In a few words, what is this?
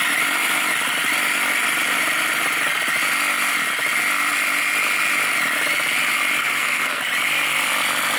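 reciprocating saw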